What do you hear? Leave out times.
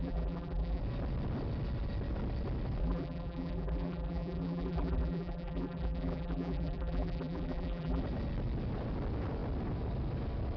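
Diesel locomotive No. 710 running steadily as it travels down the track, a loud continuous engine drone with wind buffeting the microphone.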